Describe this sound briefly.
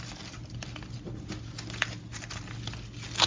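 Thin plastic packaging straps being handled and woven: faint crinkling with scattered light clicks and ticks as the strips are slid and tucked.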